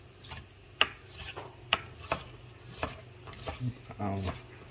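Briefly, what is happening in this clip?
Chef's knife slicing mushrooms on a plastic cutting board: irregular sharp taps as the blade hits the board, about eight strokes.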